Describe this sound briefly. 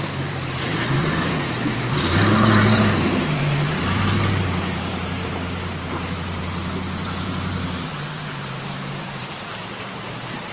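Land Rover Discovery engine pulling through a fast-flowing river ford.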